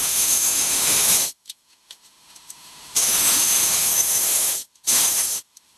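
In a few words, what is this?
circular saw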